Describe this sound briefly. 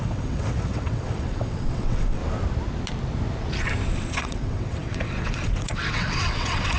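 Wind rumbling on an action-camera microphone, with handling noise and a few sharp clicks as a baitcasting rod and reel is worked.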